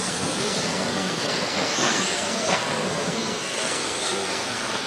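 Electric 1/12-scale on-road RC racing cars running at speed round the track, their motors whining with pitch rising and falling as they pass.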